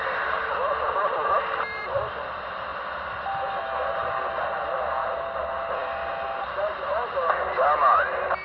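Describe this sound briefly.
CB radio receiver playing voices through a constant hiss of static, the voices too garbled for the words to come through.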